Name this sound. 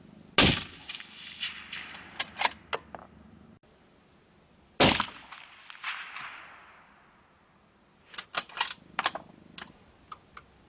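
rifle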